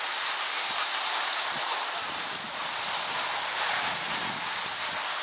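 Skis and the ski-bike's runners sliding over packed snow, a steady rushing hiss, mixed with wind on the microphone.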